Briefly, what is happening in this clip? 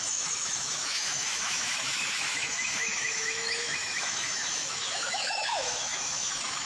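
Natural ambience of several birds calling and chirping, with short rapid trills, over a steady high pulsing insect chirr.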